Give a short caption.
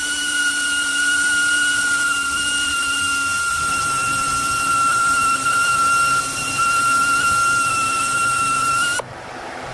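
Handheld pneumatic cut-off tool cutting through a plastic grille frame.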